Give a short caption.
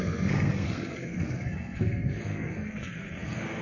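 Road traffic: the steady rumble of cars and motorcycles driving past, swelling and fading as vehicles go by.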